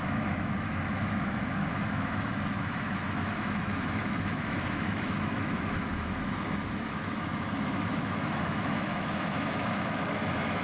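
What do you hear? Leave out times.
John Deere 9RX-series four-track tractor's diesel engine running steadily under load as it pulls a Kinze 1205 grain cart.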